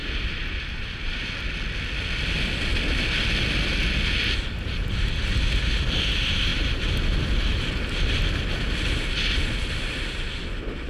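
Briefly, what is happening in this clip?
Wind rushing over the microphone while skiing downhill, with the steady hiss and scrape of skis on packed snow.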